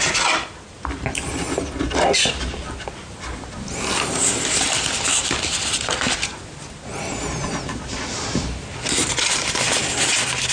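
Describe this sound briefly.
Thin plastic packaging tray crinkling and clicking as mochi ice cream balls are pushed out of its moulded cups, with soft knocks as they are set on a wooden board.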